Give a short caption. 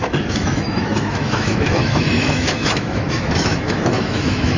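Car body-shop assembly line noise: a steady mechanical din with irregular sharp metallic clicks and knocks.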